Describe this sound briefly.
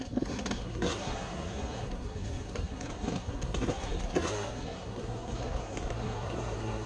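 Yamaha dirt bike engine running under a rider's throttle, the revs rising and falling over rough trail, with scattered knocks and rattles.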